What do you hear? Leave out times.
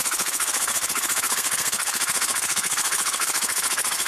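Foton diesel engine running with a loud, rapid, even clatter.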